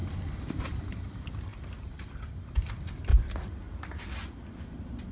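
HO-scale model freight cars rolling along the track, with a steady low rumble and scattered light clicking from the wheels. Two short low thumps a little past the middle are the loudest sounds.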